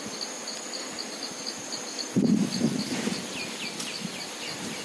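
Insects chirping in a steady high-pitched pulse, about five a second, with a thinner steady high whine that stops about two seconds in. About halfway through a sudden low thud and rumble is the loudest sound, followed by a few short falling chirps.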